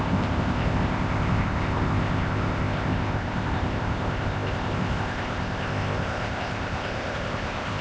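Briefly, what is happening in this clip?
Diesel tractor engines running steadily as several large tractors, among them a Deutz-Fahr and a Claas, drive past one after another at low speed.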